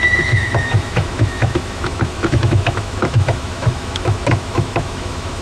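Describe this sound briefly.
Computer keyboard being typed on.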